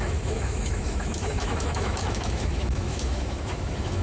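Steady low rumble of engine and tyres on the road, heard from inside the cabin of a moving vehicle, with a few faint ticks.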